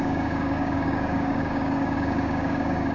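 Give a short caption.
Bosch Serie 8 front-loading washing machine running in its last rinse: the drum turns with water sloshing inside, over a steady hum that neither rises nor falls.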